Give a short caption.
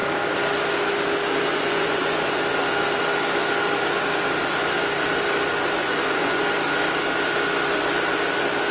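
Fire appliance's engine and pump running steadily, a continuous drone with a held hum.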